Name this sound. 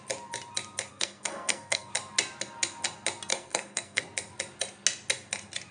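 spoon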